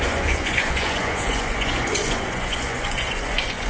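Water pouring and gushing in heavy rain: a steady rushing noise with scattered light ticks.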